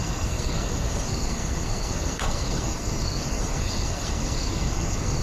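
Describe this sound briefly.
Crickets chirping in woodland.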